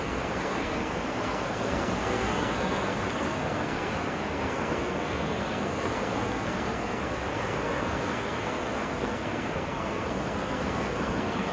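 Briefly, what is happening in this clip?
Lake waves washing onto a freshwater beach in a steady rush of surf.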